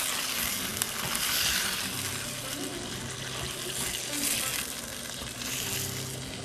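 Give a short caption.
Chicken in tomato sauce sizzling in a frying pan while a wooden spoon stirs in a creamy korma paste.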